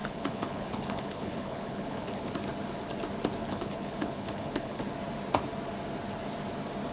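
Typing on a laptop keyboard: a run of quick, light key clicks, then one louder key press about five and a half seconds in.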